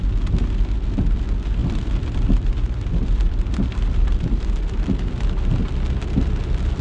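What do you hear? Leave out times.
Steady rain falling on a car as it drives, many small drop hits over a low, steady rumble from the car and road.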